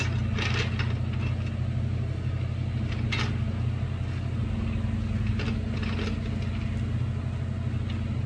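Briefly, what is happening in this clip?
Steady low engine rumble and hum, like an engine idling, unchanging throughout, with scattered light clicks and ticks over it.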